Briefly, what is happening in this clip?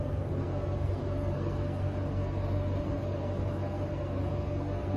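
Steady mechanical hum and hiss with a constant whining tone, unchanging throughout.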